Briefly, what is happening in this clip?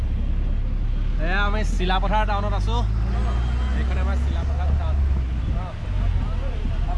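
Steady low rumble of a vehicle's engine and road noise, heard from inside the moving vehicle.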